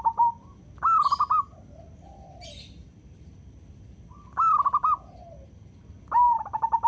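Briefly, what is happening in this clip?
Zebra dove (perkutut) cooing.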